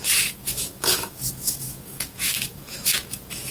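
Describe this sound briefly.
Folded paper modules of a 3D origami figure rustling and scraping as they are pushed into place one by one, in short, irregular scratchy bursts.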